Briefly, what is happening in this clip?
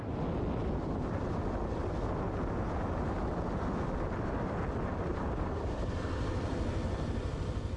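Wind buffeting the microphone over a running vehicle engine, a steady deep noise while travelling along the road.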